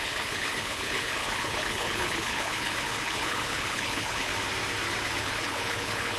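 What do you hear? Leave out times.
Band sawmill running, its blade cutting lengthwise through a large teak log: a steady machine noise of motor and blade.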